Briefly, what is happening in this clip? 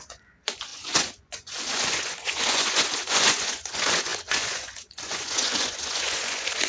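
Thin clear plastic packaging bag crinkling and rustling as it is pulled open and off a new faux-leather handbag, a few sharp crackles first.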